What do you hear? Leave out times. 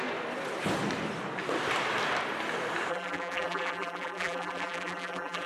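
Ice hockey play in an indoor rink.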